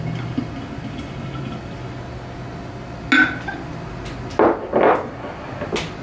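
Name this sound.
pouring liquid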